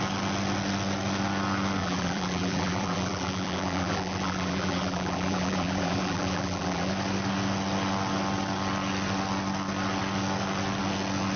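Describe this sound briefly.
Small helicopter running on the ground with its rotor turning: a steady hum and whine over rotor noise.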